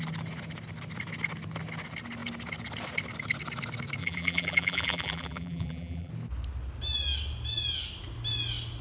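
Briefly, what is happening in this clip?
A Swiss Army knife blade scraping and shaving a stick of resinous fatwood in quick, repeated strokes, making fine dust and shavings. Birds chirp steadily behind it.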